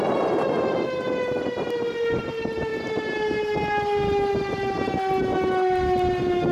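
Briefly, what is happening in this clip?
Outdoor tornado warning siren winding down, its single wailing tone falling slowly and steadily in pitch, over wind noise on the microphone.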